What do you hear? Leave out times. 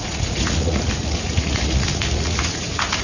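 Heavy rain hissing steadily.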